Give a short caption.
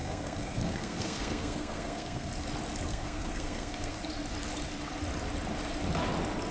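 Steady trickling of a small decorative water fountain over stacked stones, with a low steady hum and a few faint knocks.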